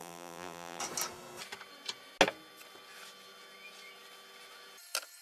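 Scattered light clicks and knocks of small metal parts being handled, with one sharp click about two seconds in, over a steady electrical hum that cuts off near the end.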